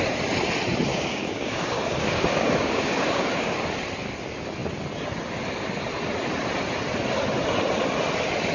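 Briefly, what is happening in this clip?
Small waves breaking and washing up a sandy beach, the surf rising and falling in slow swells, with wind rumbling on the microphone.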